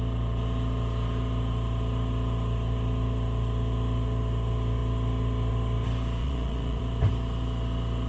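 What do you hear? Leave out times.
Small oxy-propane torch burning steadily, its flame held against a test sample, with a continuous even hiss and low hum.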